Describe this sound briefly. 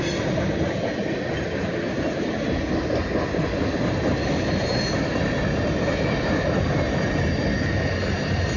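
Freight cars of a mixed manifest train rolling past close by: a steady rumble of steel wheels on rail, with brief wheel squeals.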